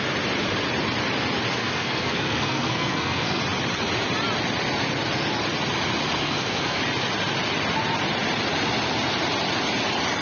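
Sea surf breaking and washing up a sandy beach: a steady, unbroken rush of waves.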